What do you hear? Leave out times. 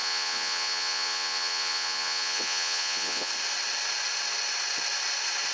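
Lodge & Shipley engine lathe running with a boring bar cutting dry into the cast iron hub of a flat belt pulley: a steady machining noise with high steady whining tones and scattered ticks, more frequent later on, as the tool works through the rough, interrupted bore of the casting.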